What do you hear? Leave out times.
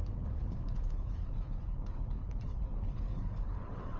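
Car driving slowly on a dirt road, heard inside the cabin: a steady low rumble of tyres and engine.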